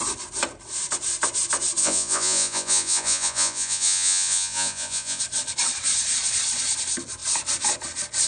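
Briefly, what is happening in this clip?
A scrub brush rubbing rapidly back and forth over the wet, soapy roof of a dirty bird feeder, cleaning off mould and grime.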